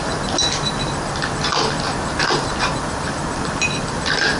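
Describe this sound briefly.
Fox eating from a bowl: irregular clusters of sharp crunches and clicks as it chews food and its muzzle knocks the dish.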